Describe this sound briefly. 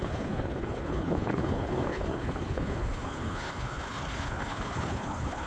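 Steady broad noise of a business jet's engines as it takes off and climbs away, mixed with nearby road traffic.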